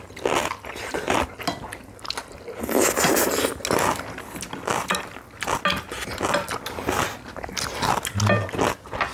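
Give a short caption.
People eating rice-bowl dishes at a table: chewing with many short sharp clicks and taps.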